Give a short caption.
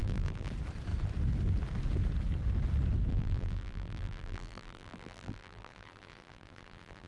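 Heavy rain falling and pattering.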